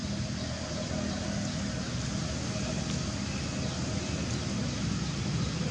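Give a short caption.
Outdoor ambience: a high, fast-pulsing insect trill and a bird's repeated short chirps.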